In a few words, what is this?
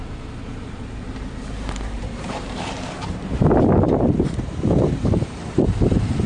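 car engine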